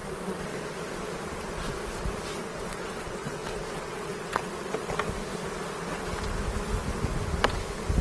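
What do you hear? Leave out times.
Honey bees flying about an opened hive, a steady hum.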